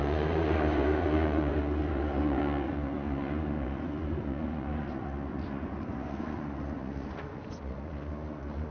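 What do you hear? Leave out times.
De Havilland Canada DHC-8-102 Dash 8 turboprop taking off at full power: a deep propeller drone with a high turbine whine.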